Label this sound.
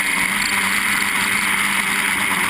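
motorcycle engine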